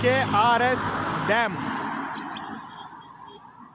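Road and wind noise from a moving vehicle, a steady rush that fades away over the last two seconds as the vehicle slows, with a few words of talk at the start.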